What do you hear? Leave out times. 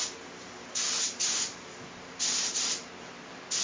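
Gravity-feed air spray gun hissing in many short on-off bursts as its trigger is pulled and released.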